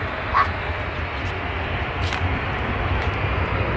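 Distant jet aircraft engines running, a steady rush with a low rumble underneath that grows a little louder over the last couple of seconds. A brief high squeak sounds about half a second in.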